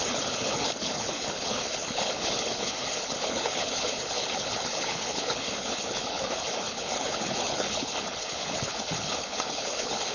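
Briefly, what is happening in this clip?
Loud, steady splashing and churning of water as a dense mass of fish trapped in a drag net thrash at the surface.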